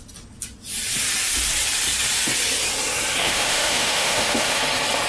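Ghee-brushed steak searing on the Cinder grill's ceramic plate, preheated to 450 °F: the sizzle starts suddenly about half a second in as the meat goes down and runs on steadily. A single knock comes about halfway through.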